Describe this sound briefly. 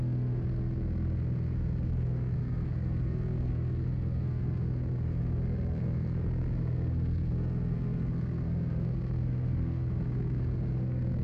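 Zlin Z 42's inverted six-cylinder Avia engine and propeller running steadily at cruise power, heard from inside the cockpit as a loud, even drone with a strong low hum.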